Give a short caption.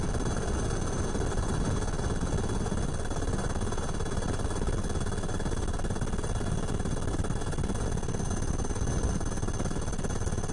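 Helicopter in flight: steady rotor beating with a dense low pulsing and thin steady high whining tones.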